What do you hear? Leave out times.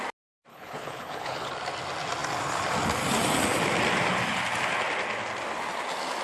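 A model railway train running along its track: a steady rushing rumble of motor and wheels.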